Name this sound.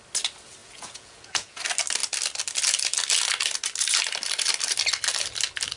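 booster pack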